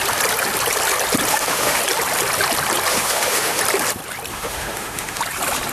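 Creek water rushing and splashing, a dense steady wash with fine crackle that drops to a quieter level just under four seconds in.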